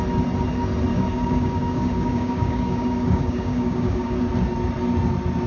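Twin Teague 825 EFI V8 engines of a Donzi ZR powerboat held steady at about 5,700 rpm, running near 110 mph, with hull and wind rush. A constant, heavy drone with a few steady tones over a dense low rumble.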